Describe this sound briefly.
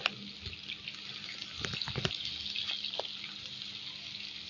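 Sliced onions frying in hot oil in a pan: a faint, steady sizzle of bubbling oil.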